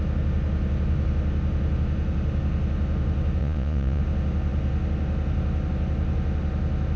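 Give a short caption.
A Tadano all-terrain crane's diesel engine running steadily, heard from inside the operator's cab, its pitch dipping and rising a little as the hoist is worked to lower a load.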